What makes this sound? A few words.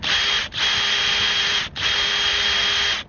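power tool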